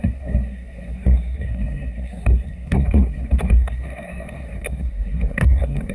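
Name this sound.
water on hull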